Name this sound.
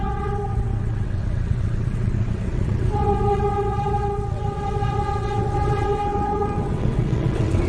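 train horn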